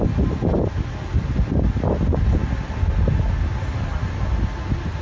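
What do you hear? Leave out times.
Steady low rumble of a land train running along the road, heard from inside its open carriage.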